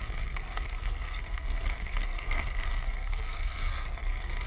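Wind buffeting the GoPro's microphone on a moving land yacht: a continuous, fluctuating low rumble with a faint hiss above it.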